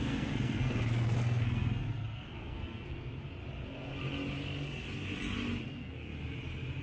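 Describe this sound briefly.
Street traffic: motor vehicle engines running.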